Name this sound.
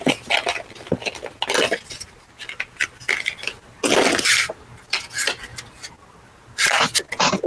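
handling noise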